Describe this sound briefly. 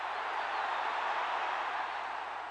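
Large stadium crowd making a steady roar of cheering and clapping.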